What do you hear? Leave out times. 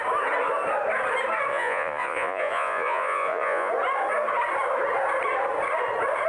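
Many kennelled dogs barking and yipping at once, making a steady, unbroken din.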